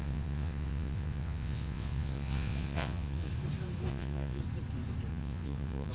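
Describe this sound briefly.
Upper-deck interior of a moving double-decker bus.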